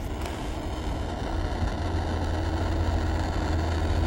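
Hand-held propane torch on a Coleman propane cylinder burning steadily: a rushing noise with a low rumble that grows slightly louder. A small steel gun part is being heated in the flame to temper-colour it through straw toward blue.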